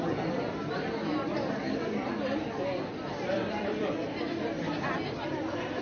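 Many voices talking at once, an unbroken classroom chatter.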